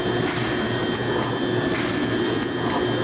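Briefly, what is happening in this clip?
Plastic bag-making machine with a wicketer running continuously.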